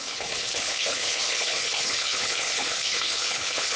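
Sliced onions sizzling steadily in hot ghee and oil in an aluminium pressure cooker, stirred with a wooden spatula that makes light scrapes and taps against the pan.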